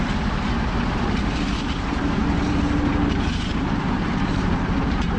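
Small engine-driven concrete mixer running steadily, its engine chugging fast and even while the drum tumbles gravel, sand and cement with a continuous gritty rattle.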